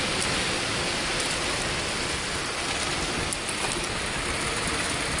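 Steady rushing hiss of wind and tyre noise from a bicycle rolling fast downhill on asphalt, with a few faint ticks.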